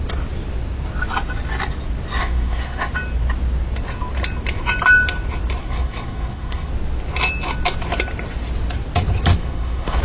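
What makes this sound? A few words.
zipper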